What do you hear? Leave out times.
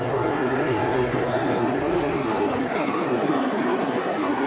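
A pack of IMCA Sport Modified dirt-track race cars, V8 engines, racing around the oval. Several engines overlap in one loud, continuous drone that shifts in pitch as the cars pass.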